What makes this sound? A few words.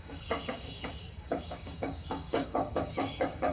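cat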